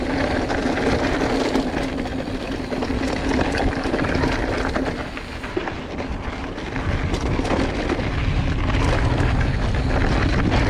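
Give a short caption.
Giant Fathom 2 hardtail mountain bike riding a rocky gravel singletrack: tyres crunching over stones.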